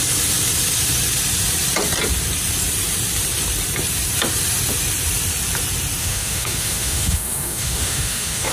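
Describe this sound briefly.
Beef steak, pork, a whole fish and sweet potatoes sizzling on a barbecue grill: a steady hiss with scattered sharp pops and crackles.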